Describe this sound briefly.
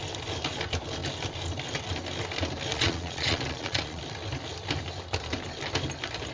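Hand-crank pencil sharpener (APSCO "Dandy") being cranked, its rotating cutters shaving a wooden pencil with a steady grinding and fine clicking.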